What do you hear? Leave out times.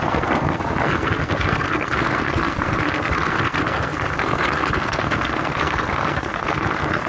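Motorboat under way: the engine running under a steady rushing noise of wind and water.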